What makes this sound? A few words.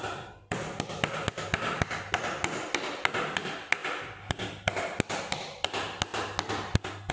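meat pounding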